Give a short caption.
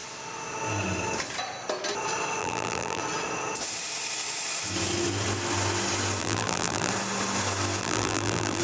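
Scotchman CPO 315 HFA-CNC automatic cold saw cutting two lengths of 1-1/2 inch tubing.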